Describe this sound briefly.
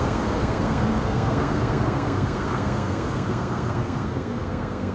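Steady vehicle rumble with a low engine hum, slowly fading away.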